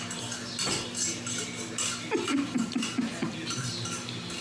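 Plates and cutlery clinking at a meal table, with scattered light clicks. About two and a half seconds in comes a quick run of six or so short, low pitched sounds.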